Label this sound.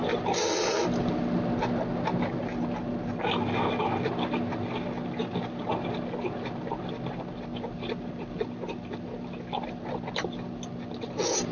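eating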